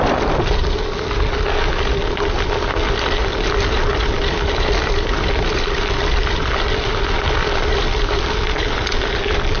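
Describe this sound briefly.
Bicycle tyres rolling over a gravel track, with wind rushing over the microphone and a steady low hum underneath.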